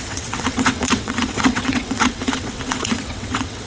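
A cat clawing and batting at a sisal-rope cactus scratching post and its tethered ball: an irregular run of scratchy clicks and taps, a few a second, starting about half a second in.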